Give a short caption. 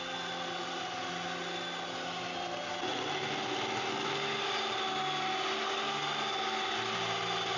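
Electric hand mixer running steadily with a high whine as its beaters cream butter and sugar and beat in eggs.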